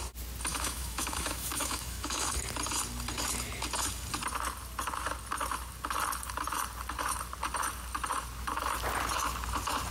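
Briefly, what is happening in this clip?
Light, quick clip-clop of walking hoofbeats for toy horses, a continuous run of small taps over a low steady hum.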